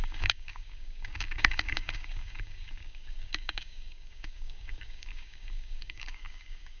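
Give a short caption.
Mountain bike rolling fast down a loose, dry dirt trail: tyres crunching over dirt and stones, the bike rattling with many sharp clicks and knocks, over a steady low rumble.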